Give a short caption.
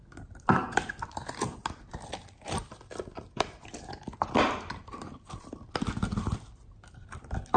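Clear slime being worked out of a plastic bottle into a plastic tub.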